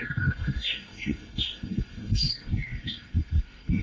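Small birds chirping and twittering in short, high calls, some gliding down in pitch, over a run of irregular low thumps.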